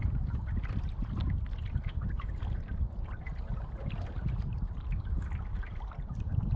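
Lake water lapping and trickling against a moving canoe close to the microphone: many small irregular splashes over a steady low rumble.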